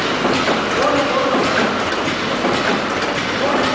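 Automatic milk-powder pouch packing machine running: a steady loud mechanical clatter with many rapid clicks.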